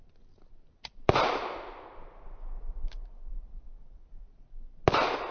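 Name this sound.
revolver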